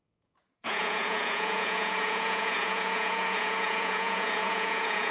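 Baratza Sette 30 conical burr espresso grinder switching on about a second in and running a timed five-second grind: a steady, even motor whine with several fixed tones over the rush of beans being ground.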